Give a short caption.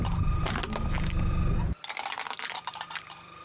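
Car tyre rolling slowly over asphalt and crushing soft rubber toys, with gritty crackling and crunching over a low rumble. The rumble comes in two long stretches, with a quieter, sparser crackle between them.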